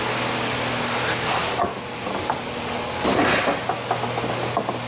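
Steady low hum with a few scattered clicks and knocks, and one louder clatter about three and a half seconds in.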